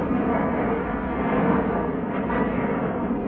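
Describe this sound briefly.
Jet airliner passing high overhead.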